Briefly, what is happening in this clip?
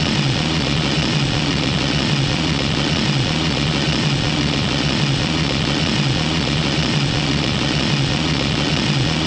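Steady low roar of a high-output commercial gas burner under a large pot of boiling noodle water.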